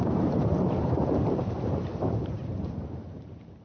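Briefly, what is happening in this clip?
A sudden thunderclap.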